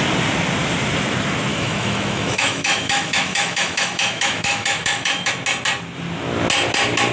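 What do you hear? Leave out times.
Stick welder's arc crackling and hissing steadily as a bead is laid on a leaking motorcycle muffler.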